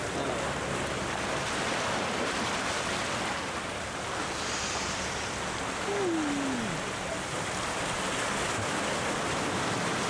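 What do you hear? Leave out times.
Surf washing and breaking over jetty rocks with wind on the microphone.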